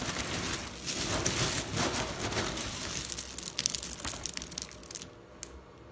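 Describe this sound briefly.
A gloved hand scooping and turning over Sobianek Gold eco-pea coal in a woven plastic sack: the small lumps clatter and grind against each other and rustle against the sack in several bouts, with quieter pauses between.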